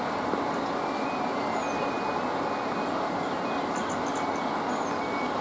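Steady outdoor background hum with a few faint high chirps about four seconds in, and one sharp knock near the end.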